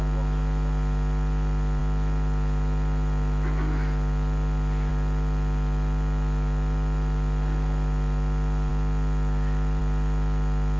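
Loud, steady electrical mains hum with a stack of overtones, carried through the microphone and sound system.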